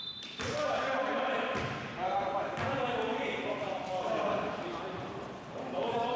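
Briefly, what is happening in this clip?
Basketball thudding on a hardwood gym floor during a game.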